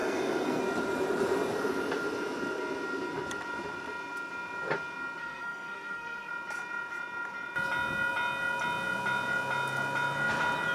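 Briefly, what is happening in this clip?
Railway level crossing warning bells ringing in a fast, even pulse.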